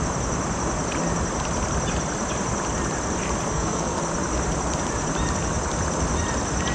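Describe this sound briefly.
Steady insect chirring over a faint low hum and a soft background rush.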